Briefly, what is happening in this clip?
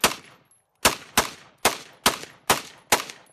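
AR-style semi-automatic rifle fired in a long, rapid string of loud shots, mostly in quick pairs and small groups.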